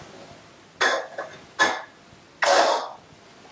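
A woman coughing: three short coughs about a second apart, the last one longer, like clearing her throat.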